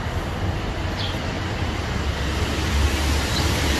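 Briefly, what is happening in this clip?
Wind buffeting the microphone.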